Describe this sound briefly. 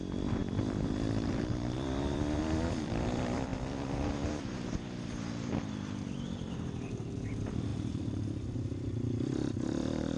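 Pit bike's small single-cylinder engine being ridden hard, its pitch rising and falling over and over as the throttle is opened and closed and it shifts through the gears.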